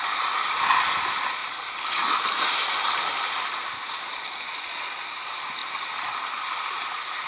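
Spinning reel being cranked to wind in line with a hooked fish on, its gears whirring, over the steady wash of sea waves.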